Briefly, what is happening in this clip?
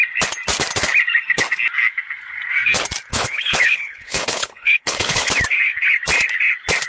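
Shotgun shots fired at a flock of flying ducks, many of them in quick succession and scattered throughout, over a continuous chorus of high-pitched duck calls.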